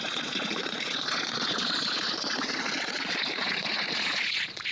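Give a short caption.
Water pouring steadily from the 3/4-inch outlet line of a hydraulic ram pump, a thin stream splattering onto the ground.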